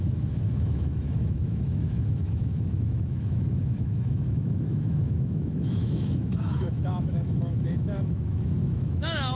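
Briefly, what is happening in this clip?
Car driving down a winding road: a steady low drone of engine and road noise.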